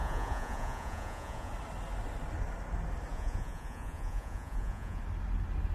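Tyres hissing steadily on a wet road as a car travels through city traffic, over a deep road and engine rumble that swells near the end.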